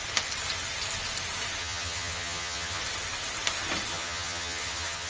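Sliced onions and ground spices sizzling steadily in hot oil in a nonstick frying pan, with a few faint ticks.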